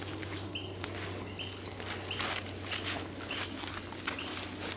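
Night-time insect chorus: a steady high-pitched trill, with a short chirp repeating about once a second.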